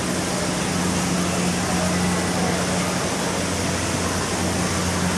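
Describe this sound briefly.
Steady low hum under a constant hiss of background noise, with no distinct events.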